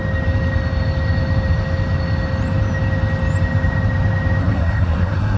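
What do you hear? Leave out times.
Diesel freight locomotive approaching at low speed, its engine running with a deep, steady drone and a high steady whine held over it, slowly getting louder.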